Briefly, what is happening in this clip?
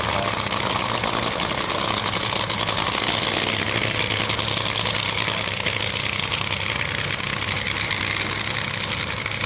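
Top Fuel dragster's supercharged nitromethane V8 idling steadily.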